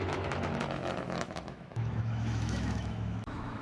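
Car engines running as classic cars cruise slowly past on the street. About two seconds in, the sound changes abruptly to a louder, deeper steady engine note, which cuts off shortly before the end.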